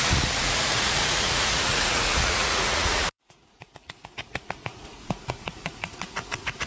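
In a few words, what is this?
waterfall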